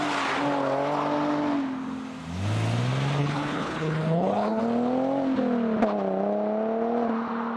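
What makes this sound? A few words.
car exhaust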